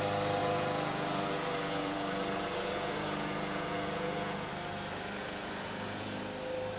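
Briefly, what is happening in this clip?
Petrol walk-behind rotary lawn mower engine running steadily.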